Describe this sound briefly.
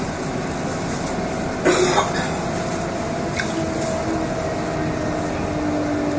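Steady hum and noise inside an EP2D electric train carriage.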